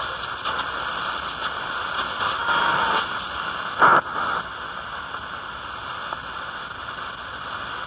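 Shortwave static and hiss from a Yewrich YR-RU8 portable DSP radio's speaker as its analog dial is tuned across the band. Brief tones and snatches of signal pass by, and the loudest is a short burst about four seconds in.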